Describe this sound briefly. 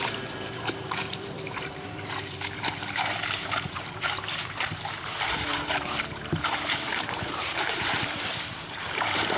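A person wading through shallow, weedy river water, the legs sloshing and splashing with each step, with a steady high-pitched whine throughout.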